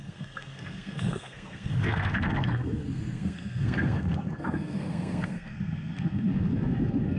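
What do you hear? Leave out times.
Scuba diver breathing through a regulator underwater.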